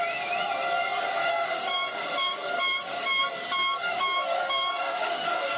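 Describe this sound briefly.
Horns honking over a noisy celebrating crowd of football fans.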